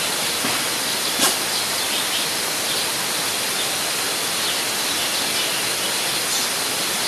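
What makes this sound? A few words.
ambient noise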